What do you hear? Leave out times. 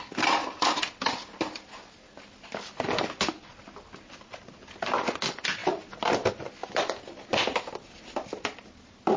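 Clear plastic food storage boxes and their lids being handled, snapped shut and set down, with crinkling of thin plastic packaging such as a strawberry punnet: many irregular clicks, knocks and rustles.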